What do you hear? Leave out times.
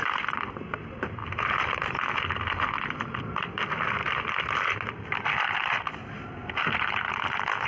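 Chandtara brand slate pencils tipped out of small cardboard boxes, clattering and rattling onto a heap of slate pencils in a plastic tray, with cardboard rustling as the boxes are handled. There are two short rattles early on.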